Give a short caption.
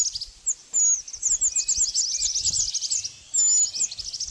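Recorded bird calls played loud as a trapping lure.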